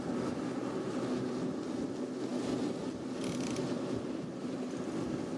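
Outboard motors running at high trolling speed, a steady engine hum under the rushing wake and wind. A short burst of higher hiss comes about halfway through.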